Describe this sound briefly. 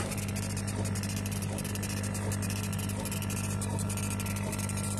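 Laser engraving and cutting machine running: a steady hum under a constant hiss of air and fans.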